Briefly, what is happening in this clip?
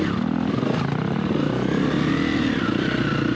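Dirt bike engine being ridden hard, its revs climbing and falling as the throttle is worked.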